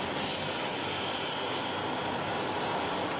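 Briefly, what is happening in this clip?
Steady, loud machinery noise from a pneumatic loudspeaker assembly line, with its conveyor and air-driven dispensing head running: a continuous roar with several steady tones and no separate knocks.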